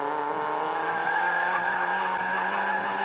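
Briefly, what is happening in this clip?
Fiat Seicento's small petrol engine revving up and down as it is thrown round a tight slalom.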